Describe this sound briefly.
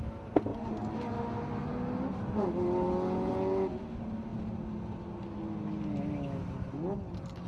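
BMW E36 M3 straight-six engine heard from inside the cabin, its revs climbing and dropping several times with throttle and shifts.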